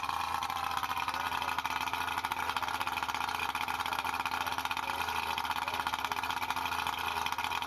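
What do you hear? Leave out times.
Johnson 70 hp two-stroke outboard motor running steadily out of the water on flushing muffs fed by a garden hose.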